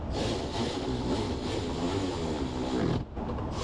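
Cordless ratchet running in 10 mm bolts, its motor going for about three seconds with a wavering pitch as the load changes, stopping briefly, then starting again near the end.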